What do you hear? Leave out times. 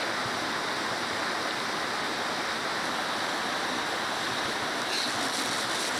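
Creek water running over rocks, a steady even rush.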